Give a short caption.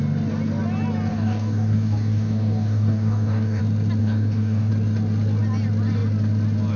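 A ride-on miniature park train running steadily, its low engine hum stepping in pitch a few times. Voices can be heard in the background.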